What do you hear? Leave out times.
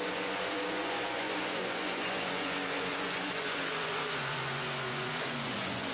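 Modified 4x4 pulling truck's engine running at high revs under full load while it drags a weight-transfer sled.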